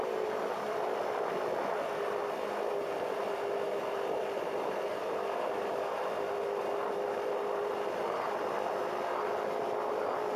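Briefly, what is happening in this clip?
Motorcycle engine pulling up through the gears.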